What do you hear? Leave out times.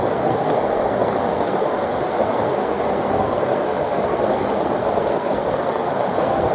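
Mountain stream rushing steadily over rocks and shallow riffles.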